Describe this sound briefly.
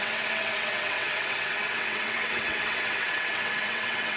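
TOS FN20 milling machine spindle running while its cutter mills half-inch stainless steel plate.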